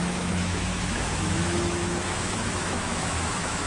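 A steady, even hiss with a faint low hum underneath.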